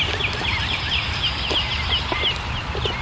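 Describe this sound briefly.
Mallard ducklings peeping: a near-continuous stream of rapid, high, falling peeps from several chicks at once.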